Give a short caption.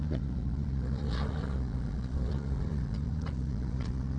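Off-road Jeep engine running at a steady low speed, an even drone that holds one pitch throughout.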